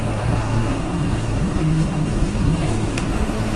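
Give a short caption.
Interior of an Irisbus Citelis Line city bus on the move.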